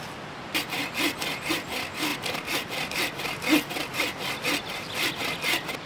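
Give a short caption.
Dead firewood being worked.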